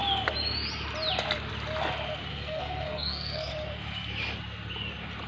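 Birds calling: high, short rising whistled notes repeat every second or two over a string of short low notes.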